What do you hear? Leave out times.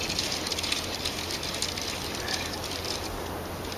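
Old DAM fishing reel being cranked in spells, a fine rapid clicking that comes and goes.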